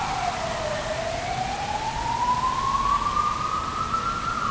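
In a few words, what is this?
siren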